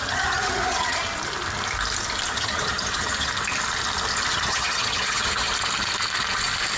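Raw chicken pieces sizzling and crackling in hot oil in a non-stick karahi, getting gradually louder as more pieces are laid in.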